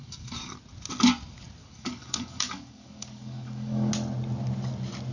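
A few sharp clicks and knocks, then a steady low hum from about four seconds in.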